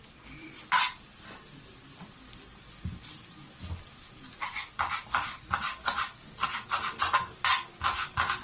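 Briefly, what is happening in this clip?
Chef's knife chopping red onion.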